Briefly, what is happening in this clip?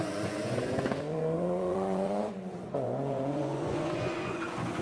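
Modified Japanese cars accelerating hard away one after another, engines revving up and dropping back at each gear change.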